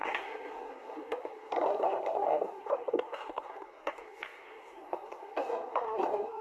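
Pool balls clicking several times as shots are played, the cue striking the cue ball and balls knocking together, over a background murmur in the hall.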